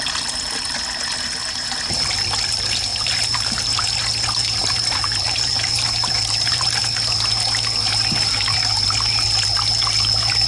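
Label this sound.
water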